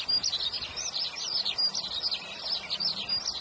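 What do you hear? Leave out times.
A steady chorus of high-pitched chirping and chirring from wild creatures in the trees. It is dense and rapidly pulsing and carries on unbroken throughout.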